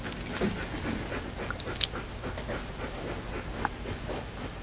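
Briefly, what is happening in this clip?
Three-week-old puppies suckling from their mother dog: soft, scattered smacking and sucking clicks with a couple of faint short squeaks, over a low steady hum.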